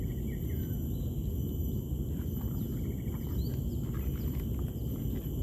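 Outdoor ambience: a steady high insect whine and a few faint bird chirps over a low, continuous rumble.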